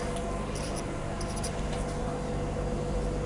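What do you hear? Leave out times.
Steady electrical hum at a Metro platform with a train standing at it, doors open.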